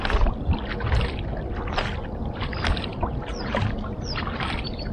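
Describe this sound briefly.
Double-bladed kayak paddle strokes.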